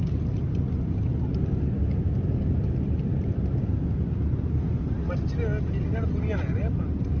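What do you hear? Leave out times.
Steady low rumble of an airliner cabin in flight.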